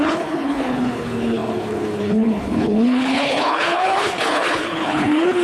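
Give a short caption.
Porsche 911 GT3 rally car's flat-six engine, revving hard at full throttle. The revs climb and drop again and again as it shifts gear and lifts off through the corners.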